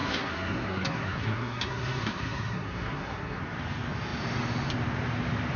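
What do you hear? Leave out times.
A few sharp clicks and taps as the plastic liftgate trim panel and its clips are worked loose by hand, over a steady background rumble.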